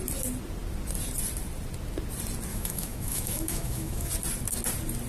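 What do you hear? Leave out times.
Thin metal knitting needles, about size 4, clicking and scraping together as stitches are worked, making light, irregular ticks.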